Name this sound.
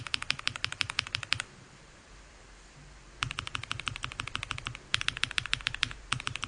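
mechanical keyboard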